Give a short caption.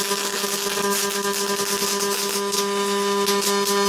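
MIG welding arc from a Miller Multimatic welder laying beads: a steady buzzing hum with fine crackle.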